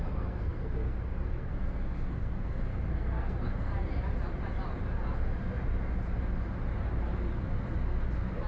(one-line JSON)
{"title": "Fuxinggang Station - Navigation", "date": "2013-07-11 15:26:00", "description": "Navigation, Site staff are introduced to a group of children MRT, Sony PCM D50 + Soundman OKM II", "latitude": "25.14", "longitude": "121.49", "altitude": "10", "timezone": "Asia/Taipei"}